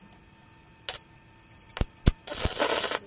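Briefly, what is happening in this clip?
Stick (arc) welding.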